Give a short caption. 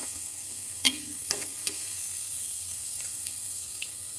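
Paneer malai koftas deep-frying in hot oil in a metal kadhai, a steady sizzle.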